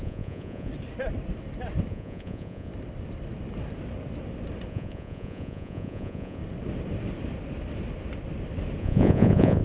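Wind buffeting a bicycle rider's camera microphone while riding on pavement, a steady low rumble, swelling much louder for the last moment.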